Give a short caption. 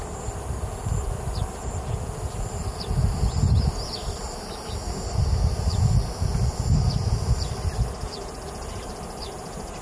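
Chorus of singing insects: a steady, high-pitched pulsing trill throughout.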